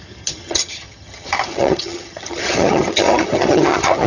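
Light clicks and knocks of a gloved hand handling the slack adjuster's clevis pin and pin retainers on an air brake chamber, with a longer stretch of shuffling handling noise in the second half.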